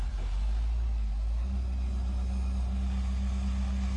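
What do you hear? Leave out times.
Engine idling with a low rumble.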